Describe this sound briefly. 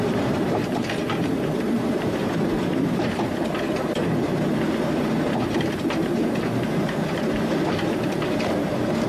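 Heritage train running along the line, heard from on board: a steady rumble with the wheels clicking over rail joints now and then.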